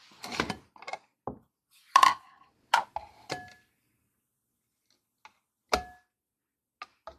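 Kitchenware being handled: a string of clicks and knocks from a plastic flour sifter and its lid and from glass bowls, the loudest knock about two seconds in. Two of the glass knocks ring briefly with a clear tone.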